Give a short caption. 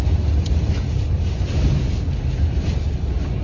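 Steady low rumble inside a vehicle's cabin as it drives through a blizzard: engine and road noise.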